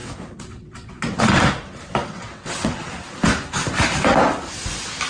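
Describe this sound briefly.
Packing tape on a cardboard box being slit with scissors and ripped off, and the cardboard flaps pulled open: a handful of short, sharp rips and scrapes.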